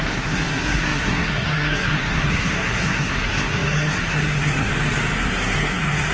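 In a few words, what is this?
background noise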